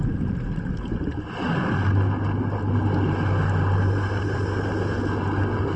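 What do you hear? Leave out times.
Underwater sound on a scuba dive: a steady rushing noise with a low hum from a boat's engine carried through the water, the hum dropping out briefly now and then.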